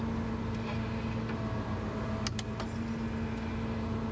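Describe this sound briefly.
Peterbilt 337 rotator tow truck's diesel engine running steadily with a constant hum while its hydraulic boom lifts a crashed SUV by chain out of a ditch.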